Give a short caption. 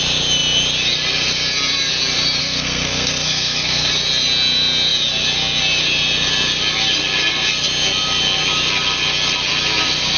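DeWalt 7-amp angle grinder with a fresh blade cutting through the steel shell of a sealed AC compressor, a steady grinding whine.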